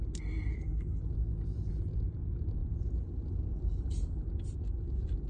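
Steady low rumble of a running car, heard from inside the cabin. A few brief hissy crackles come just after the start and again about three and a half seconds in, as the plastic cap on a bottle of sparkling water is twisted.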